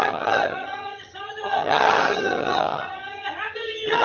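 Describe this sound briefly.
A man reciting Punjabi devotional verse (kalam) in a loud, impassioned voice through a PA system, in drawn-out rising and falling phrases with short breaks between them.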